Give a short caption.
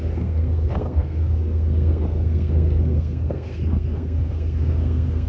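A boat engine running steadily with a deep, even hum, with wind buffeting the microphone.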